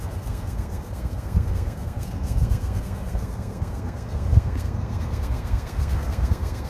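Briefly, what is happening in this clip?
Fine-tip ink pen scribbling small continuous loops on textured watercolour paper: a steady, soft rubbing scratch.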